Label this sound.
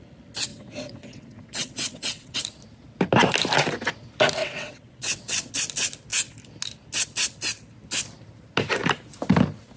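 spray can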